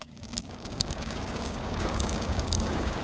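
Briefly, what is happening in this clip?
A bicycle ridden along paved paths, heard from the bike's own camera: tyre rumble, rattling with sharp clicks, and wind on the microphone.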